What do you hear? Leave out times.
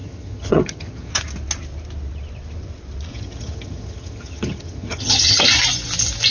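Food frying in a hot pan.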